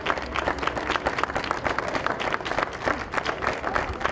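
Crowd applauding: many hands clapping at once, steady throughout.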